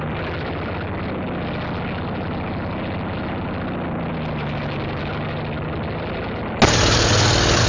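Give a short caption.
Early-1950s GMC truck engine running at idle, its speed wavering.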